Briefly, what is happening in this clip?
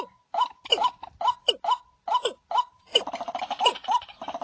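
Bird-lure recording of paddy-field rails (common moorhen, white-breasted waterhen and watercock) calling.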